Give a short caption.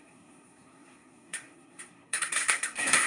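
Cloth wiping and rubbing on kitchen cabinet shelves and doors, with scattered knocks from the cabinet.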